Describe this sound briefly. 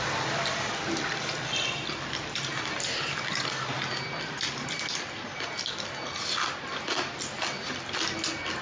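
Close-up eating sounds of rice and pork curry eaten by hand from metal plates: wet chewing and mouth clicks, with squishes and light taps as fingers mix the food on the plates.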